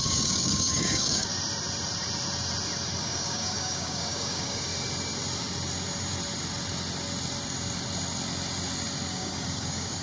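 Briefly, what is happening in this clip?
A P-51 Mustang's V-12 piston engine running steadily.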